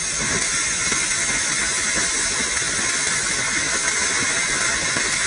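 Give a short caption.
Rocket motor firing on a static thrust-test stand: a steady hissing rush of exhaust that holds for the whole burn.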